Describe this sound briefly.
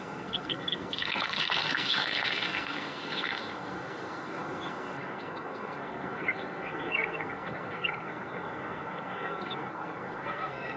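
Outdoor farm ambience with birds calling.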